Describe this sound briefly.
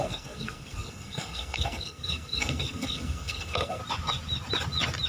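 Black plastic nursery bags being handled and soil pressed in with gloved hands: soft rustling and crinkling with scattered small clicks. Birds chirp faintly in the background.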